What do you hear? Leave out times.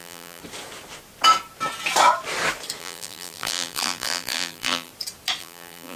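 Small wire brush scrubbing metal swarf off a stopped lathe chuck and a sprocket part: a couple of scrapes, several sharp metallic clicks.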